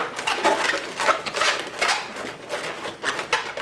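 Latex modelling balloons squeaking and rubbing against each other as hands twist bubbles together, a dense rapid crackling-squeaky rustle that stops suddenly at the end.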